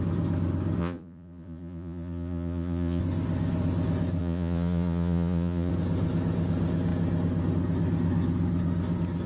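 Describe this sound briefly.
Dodge 318 V8 idling steadily, heard up close around the truck.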